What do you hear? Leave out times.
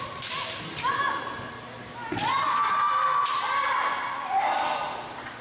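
Kendo players' kiai: long, high, held shouts. Through them come several sharp cracks of bamboo shinai strikes and thuds of stamping feet on a wooden gym floor.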